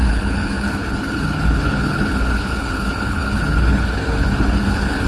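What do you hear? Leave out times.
Motorcycle engine running steadily under way, a low rumble with a faint whine above it, and wind noise on the microphone.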